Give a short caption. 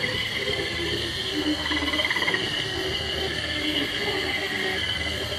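Frogs calling at night.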